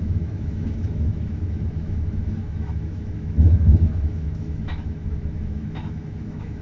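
Steady low rumble of a moving passenger train heard from inside the carriage, with a louder swell about three seconds in and a few faint clicks after it.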